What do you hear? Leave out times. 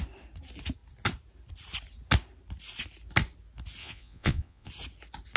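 A stack of Pokémon trading cards being flipped through one card at a time, each card slapping against the stack.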